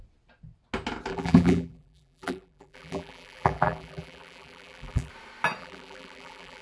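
Kitchen clatter while making coffee. An electric kettle is handled at the sink with a loud rattly stretch about half a second in, then a canister lid is lifted off and set down on a wooden worktop with a few sharp clinks and knocks.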